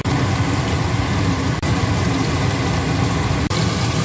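Battered chicken wings deep-frying in hot oil in a wok: a steady sizzle over a low rumble, broken for an instant three times.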